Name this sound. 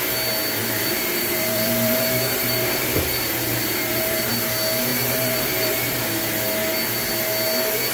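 vacuum cleaner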